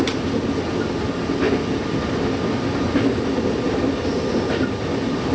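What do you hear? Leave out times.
Y2 diesel multiple unit running at speed, heard from the driver's cab: a steady drone of engine and running gear, a faint steady whine, and scattered sharp clicks from the wheels on the track.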